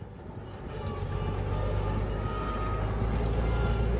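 IMT 5136 turbo tractor's diesel engine running with a steady low drone as the tractor drives along. It is quieter at first and grows louder about a second in, then holds steady.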